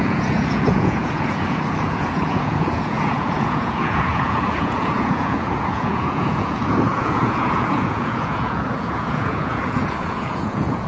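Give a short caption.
Steady traffic noise from cars on a multi-lane highway, blending into one continuous sound.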